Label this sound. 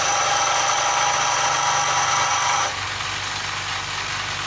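bench grinder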